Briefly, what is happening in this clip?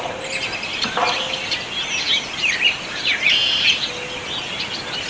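Many birds chirping and singing together, a dense overlapping chorus of quick high calls, with a low short note repeated underneath and a few faint knocks.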